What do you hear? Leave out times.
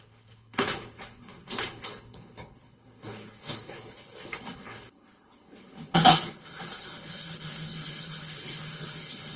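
An apartment door being worked.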